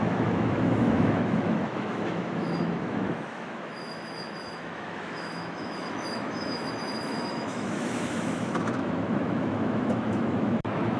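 Passenger train rolling by at close range with a steady rumble, and a high-pitched metallic wheel squeal that comes and goes in short pieces from about two and a half to six and a half seconds in.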